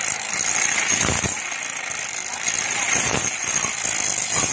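Steel bolo blade being ground and polished on a pedal-driven grinding wheel, a steady high grinding hiss that swells louder three times.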